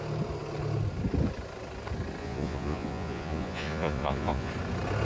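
Land Rover Defender's engine running at low revs as it crawls through a deep rut on large off-road tyres, with scattered knocks from the tyres and chassis on the dirt. A brief higher-pitched sound comes about four seconds in.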